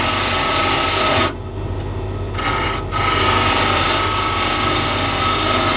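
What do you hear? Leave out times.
A wood lathe spinning a wooden handle blank while a hand-held turning tool cuts it. Long stretches of steady scraping hiss from the cut are broken by short gaps where the tool eases off, over the low hum of the lathe motor.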